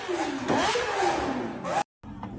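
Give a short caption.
Kawasaki Ninja H2R's supercharged inline-four and Lamborghini Aventador SVJ's V12 revved hard in a rev battle, in rapid repeated blips that rise and fall in pitch.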